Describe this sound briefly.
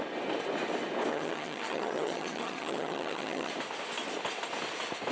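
Hopper wagons of a Chichibu Railway ore freight train rolling past behind an electric locomotive.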